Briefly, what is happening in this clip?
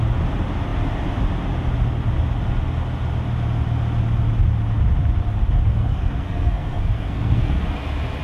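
Heavy trucks running during a tow start: one truck pulling the 1984 Peterbilt 362 cabover to turn over its Caterpillar 3406B diesel, which has a bad starter.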